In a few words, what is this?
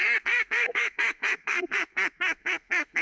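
duck call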